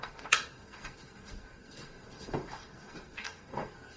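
A sharp knock about half a second in, then a few soft taps and rustles over quiet room tone with a faint steady high tone.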